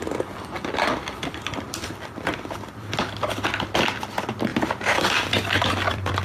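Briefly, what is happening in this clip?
Plastic packaging crinkling and rustling as a product is unwrapped by hand, with scattered sharp clicks and taps from handling and opening a sunglasses case.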